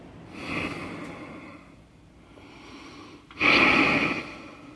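A man breathing out heavily through the nose close to the microphone, twice: a softer breath about half a second in and a louder one about three and a half seconds in.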